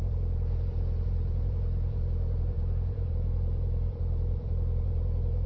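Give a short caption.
A narrowboat's engine running steadily while the boat cruises along the river.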